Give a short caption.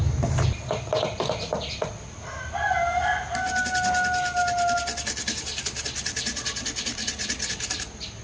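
Scattered clicks and taps of a circuit board and tools being handled.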